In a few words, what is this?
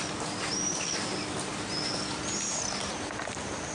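bird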